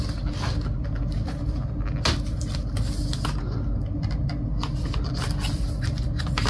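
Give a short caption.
Irregular small clicks and taps of a Dell Precision 7760 laptop being worked on by hand, its casing and parts handled, over a low steady hum.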